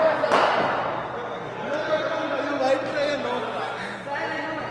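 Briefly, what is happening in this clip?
Men talking, in speech the recogniser did not write down.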